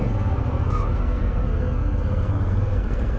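Motorcycle engine running at low speed with road and wind noise; its note drops right at the start, then holds steady at low revs.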